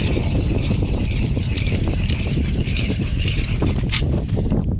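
Ice auger drilling steadily through lake ice, a continuous mechanical run with strong wind rumbling on the microphone.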